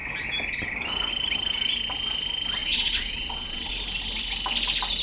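Canaries singing: a long, rapidly pulsing rolling trill that steps up in pitch about a second in, with short chirps from other birds over it.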